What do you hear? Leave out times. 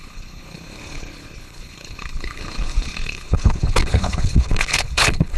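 Honda CRF230's air-cooled single-cylinder four-stroke engine running as the trail bike rides over a rough dirt track, with clatter from the bike.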